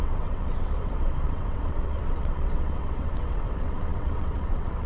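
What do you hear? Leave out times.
Cabover semi truck's diesel engine running steadily.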